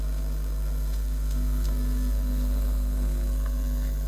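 Steady low electrical mains hum, with a few faint ticks.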